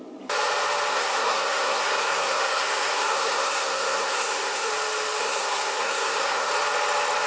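Combination belt and disc sander running, its sanding disc grinding an old wooden chair part: a steady hiss of abrasion over a constant motor hum. It cuts in abruptly about half a second in and stops abruptly shortly before the end.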